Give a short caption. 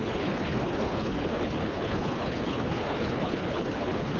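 Freefall wind rushing over the camera microphone during a tandem skydive, loud and continuous.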